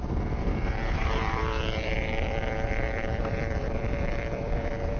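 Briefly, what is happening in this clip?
Riding sound from a Yamaha R15 V4 motorcycle: a heavy steady rumble of wind on the microphone with the bike's 155 cc single-cylinder engine running at a steady cruise.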